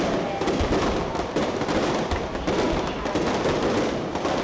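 Aerial fireworks shells bursting in rapid succession, their bangs and crackling overlapping into a loud, unbroken barrage.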